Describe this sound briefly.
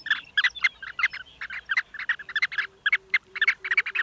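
Water bird calls in two separate recordings.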